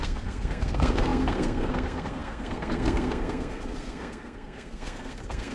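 Mountain bike rolling down a dirt trail: steady tyre noise on the ground with frequent rattling clicks from the bike over bumps.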